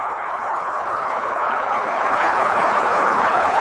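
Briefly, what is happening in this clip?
Road traffic passing.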